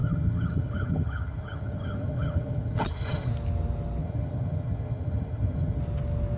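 Golf driver striking a ball off the tee: one sharp crack about three seconds in. Before it, a bird gives a quick run of about seven short calls.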